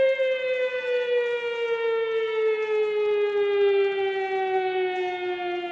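Air-raid siren wailing, one long tone whose pitch slowly falls.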